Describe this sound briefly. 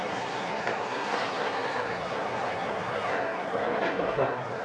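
Cat 352 hydraulic excavator working, its 12.5-litre Cat C13 diesel engine running steadily under load with a constant droning tone, and a few faint clanks from the machine.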